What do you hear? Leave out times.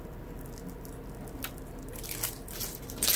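Protective plastic film being peeled off a glass PC-case side panel, crackling and crinkling in irregular bursts.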